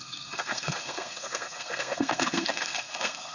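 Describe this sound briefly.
Knife and plastic seed bag being handled at a plastic bucket: faint rustles and light clicks.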